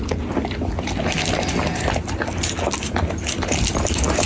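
Siberian husky puppy faintly crunching and chewing raw eggshell, a string of small irregular clicks.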